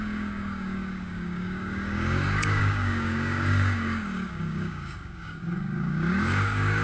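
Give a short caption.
Polaris Scrambler 850 ATV engine revving up and down in four long swells while riding up a snowy climb.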